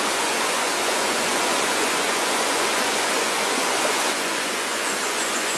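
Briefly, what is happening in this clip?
Fast-flowing, swollen river rushing, a steady wash of water noise.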